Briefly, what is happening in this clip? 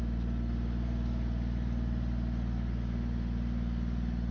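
Bobcat CT2025 compact tractor's diesel engine running steadily under load as it pulls a rear box blade through dirt.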